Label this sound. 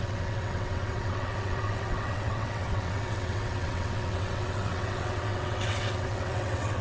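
vacuum cleaner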